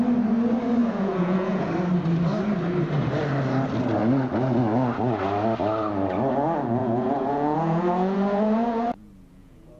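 Two-litre kit-car rally car's engine at high revs, its pitch wavering rapidly up and down through a tight turn and then climbing as it accelerates away. The sound cuts off suddenly near the end.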